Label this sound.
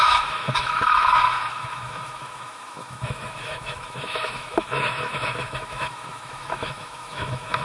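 scraping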